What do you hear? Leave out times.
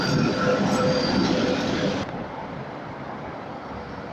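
Tatra T3 tram passing close on a curve, its wheels squealing on the rails in several steady high tones over a heavy rolling rumble.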